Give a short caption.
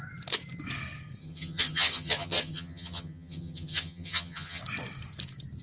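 Clear plastic wrap and electrical tape being peeled and pulled off a soil-filled air-layering pod on a tomato stem: irregular crinkling and tearing sounds.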